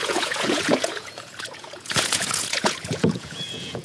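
Water splashing as a hooked smallmouth bass thrashes at the surface beside a kayak and is scooped into a landing net. The splashing comes in two spells, one at the start and another about two seconds in.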